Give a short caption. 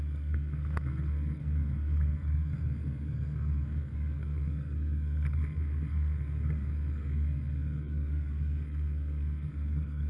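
A fishing boat's engine running steadily under way, heard from inside the wheelhouse as a constant low drone.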